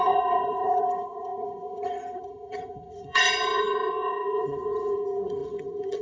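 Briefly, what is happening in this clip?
A bell tolling.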